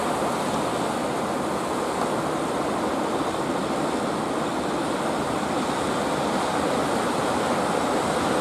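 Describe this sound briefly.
Sea surf and wash with wind buffeting the microphone, and the low running of fishing boats' engines underneath.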